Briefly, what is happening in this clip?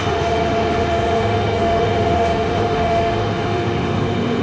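Electric inflation blower of a bounce house running steadily, a constant hum and rush of air as it fills the inflatable.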